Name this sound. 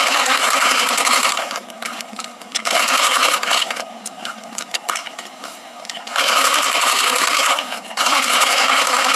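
sewing machine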